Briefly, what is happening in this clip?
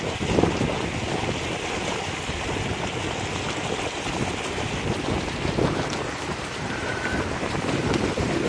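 Wind buffeting the microphone aboard a small sailboat under sail, with water washing along the hull.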